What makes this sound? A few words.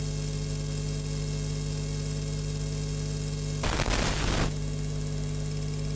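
electrical hum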